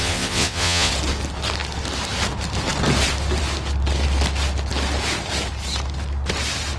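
Nylon tent fabric and stuff sack rustling and crinkling in irregular quick crackles as the rolled MSR Fast Stash tent is pulled out of its stuff sack by hand, over a low steady rumble.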